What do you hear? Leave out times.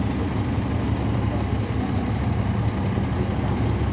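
Caterpillar C13 ACERT diesel engine of a 2009 NABI 40-SFW transit bus, heard from inside the bus, running steadily with a low hum.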